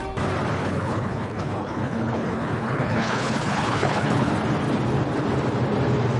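Instrumental intro of the backing track before the vocals: a steady rushing noise over a low held drone.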